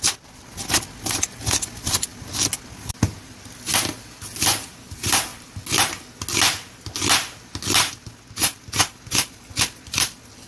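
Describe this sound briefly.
Kitchen knife slicing carrot and onion on a stainless steel surface.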